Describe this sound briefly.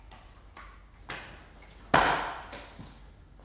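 Hearts landing in the hands while being juggled.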